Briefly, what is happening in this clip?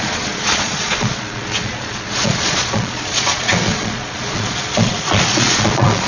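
Handling noises around a metal machine tool.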